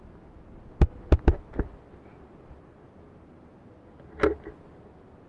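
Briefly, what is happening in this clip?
Sharp hard knocks and clicks over a steady low hiss.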